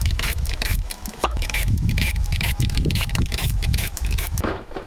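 Cordless drill-driver backing fasteners out of a plastic front bumper cover, with a dense low rumble and irregular clicking and scraping of plastic. It stops near the end.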